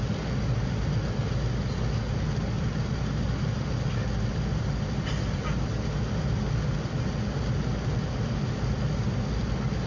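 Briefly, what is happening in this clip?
Steady in-flight cabin noise of a Boeing 787-9 airliner on descent: an even, low rush of airflow and engine, with a couple of faint clicks.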